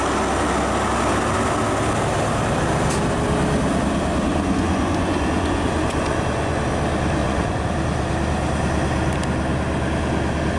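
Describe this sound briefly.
Diesel passenger trains at a station: a steady, loud rumble of engines and rolling stock throughout.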